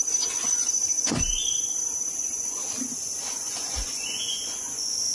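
Steady high-pitched insect drone, with a single sharp knock about a second in and two short rising chirps.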